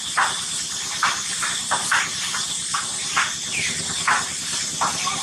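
Baby macaque giving a string of about ten short, sharp squeaks at uneven intervals, one near the middle falling in pitch, over a steady high hiss.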